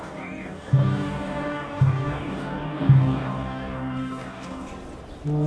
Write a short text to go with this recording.
a passion play procession heard in the streets of Dingli, Malta, (SD702 AT BP4025)